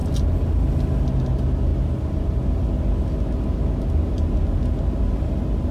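Steady low rumble of a car's engine and running gear heard from inside the cabin while the car crawls in slow city traffic, with a few faint clicks.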